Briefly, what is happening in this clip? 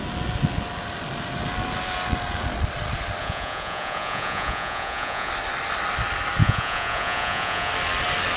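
RC model autogyro's propeller motor running steadily in flight.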